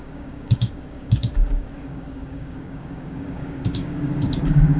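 Computer mouse and keyboard clicks: several short, sharp clicks, mostly in pairs, a few seconds apart.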